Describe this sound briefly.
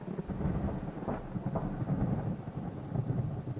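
Thunderstorm.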